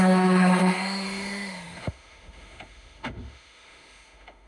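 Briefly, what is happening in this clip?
A power tool's electric motor running at a steady pitch.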